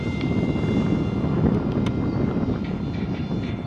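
ParkZone F-27Q Stryker's electric pusher motor and propeller in flight, a steady high whine with several overtones, over a low rushing noise.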